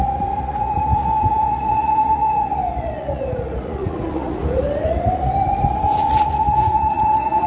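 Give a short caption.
Emergency vehicle siren wailing.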